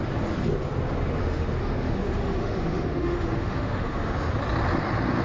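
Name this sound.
bus engine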